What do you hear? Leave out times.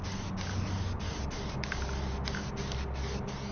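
Aerosol can of gloss black spray paint hissing in many short spurts with brief breaks between them as a coat is sprayed onto a plastic grille.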